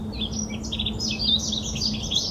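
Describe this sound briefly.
A songbird singing faint phrases of quick, warbling chirps.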